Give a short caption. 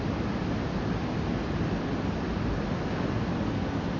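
Steady, even rushing background noise with no distinct events, no rise and no fall.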